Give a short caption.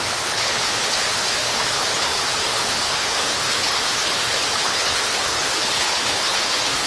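Heavy tropical monsoon rain pouring steadily, a dense, even hiss.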